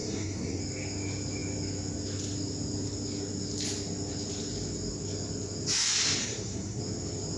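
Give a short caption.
Crickets chirping steadily in a high tone.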